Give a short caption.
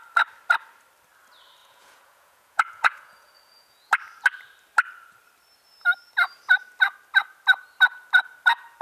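Turkey yelping, loud and close.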